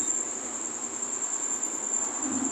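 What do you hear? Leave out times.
Crickets trilling steadily at one high pitch.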